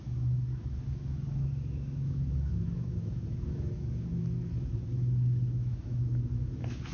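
Cat purring: a steady low rumble close by, with a few scratchy rustles near the end.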